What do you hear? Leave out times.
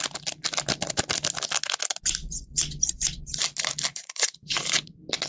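Thin plastic wrapper of a Kabayaki-san Taro snack crinkling as it is handled and cut open with scissors: a quick run of crackly clicks and snips.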